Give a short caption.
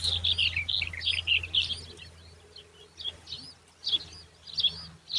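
Common babbler nestlings begging.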